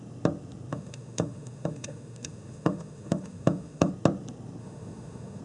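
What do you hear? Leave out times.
A raccoon feeding at metal cat food bowls.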